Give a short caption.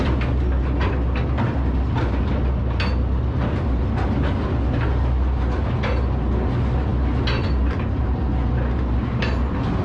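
Coal mine trolley train running on its rails: a steady, loud low rumble with irregular clicks and clanks from the wheels and cars, and a few brief high squeals.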